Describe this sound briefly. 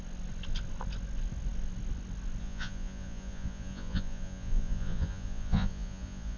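Steady low hum of a boat's engine, with scattered taps and knocks as a hand handles a large bigeye tuna's fins on the deck.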